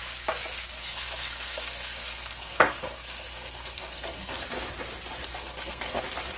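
Fried rice sizzling in a hot wok as an egg is poured in and scrambled through it with wooden spatulas, with steady frying hiss and scraping. A sharp knock comes about two and a half seconds in.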